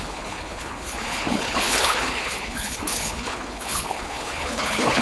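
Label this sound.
sea waves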